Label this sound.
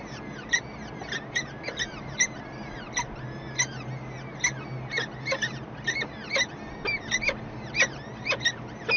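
falcon chicks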